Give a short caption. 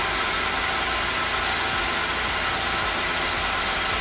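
Mazak CNC lathe running a circle-milling program: the live-tooling spindle turns an end mill as it circles inside a bore without cutting, a steady machine hum.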